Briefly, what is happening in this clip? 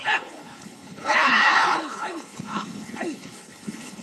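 Men shouting short calls to drive a pair of yoked bullocks as they run.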